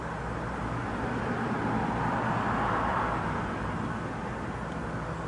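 Background noise of a passing vehicle, rising to a peak about halfway through and fading away, over a steady low hum.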